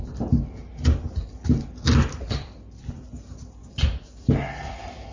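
Tin snips crunching through a bass's backbone near the tail: a series of sharp cracks, the loudest a little past two seconds in and two more near four and a half seconds.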